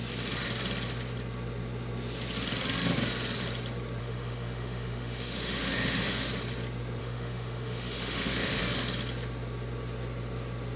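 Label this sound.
sewing machine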